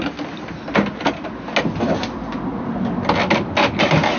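Pleated blackout blind on a motorhome roof skylight being slid along its track: scattered light clicks and knocks, with a quicker run of sharper clicks about three to four seconds in.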